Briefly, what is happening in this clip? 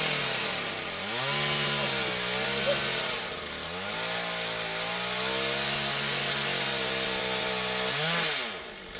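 Chainsaw at full throttle cutting through a tree branch.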